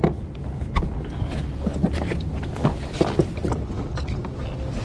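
Irregular knocks and thuds on a plastic fishing kayak's hull and deck as a freshly landed trout struggles and is handled.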